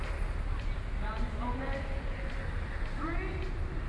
New Taipei City, Taiwan - Street dance competitions